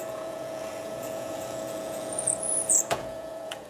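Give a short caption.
Electric drill running steadily as it bores a 4.5 mm hole in plywood.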